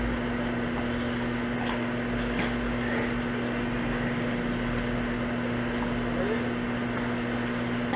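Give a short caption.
Tennis balls struck by rackets during a doubles rally: a few sharp, separate pops.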